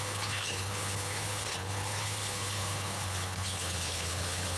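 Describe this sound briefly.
Ogawa backpack two-stroke brush cutter running at high speed under load, its pitch wavering as the cutting head chops through thick brush. Sharp ticks and snaps come now and then as stems are struck.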